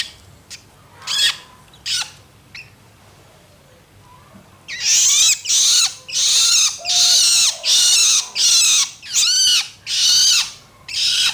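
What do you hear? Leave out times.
Juvenile long-tailed shrike (cendet) giving its begging calls ("loloan"): runs of short, high, repeated notes.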